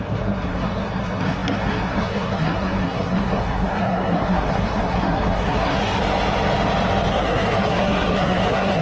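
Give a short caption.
Norfolk Southern diesel locomotive hauling a freight train of covered hoppers past at low speed, its engine running with a steady low hum that grows louder as it nears. The wheels clatter over the rails.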